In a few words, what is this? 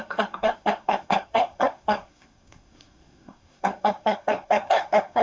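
chicken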